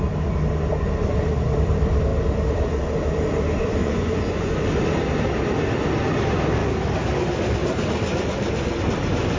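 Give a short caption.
Colas Rail Unimat 09-4x4/4S Dynamic track tamping machine passing close by under its own diesel power. Its steady engine note is joined by the clattering of its wheels over the rails.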